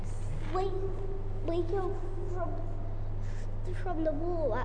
Sports hall with 1/2W